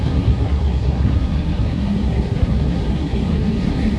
Stinging Nettle Trail. Union Pacific freight train passing in the woods.